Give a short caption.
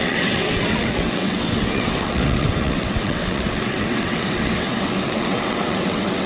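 Jet engines of a Boeing 777-200LR.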